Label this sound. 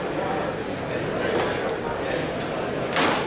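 sword strike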